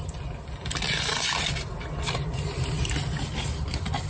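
A page of a paperback picture book being turned: a brief, faint papery rustle about a second in, followed by soft rubbing and a few small ticks as the page is settled.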